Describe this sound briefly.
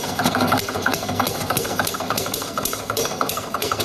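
Small homemade compressionless combustion engine with valve ignition running steadily.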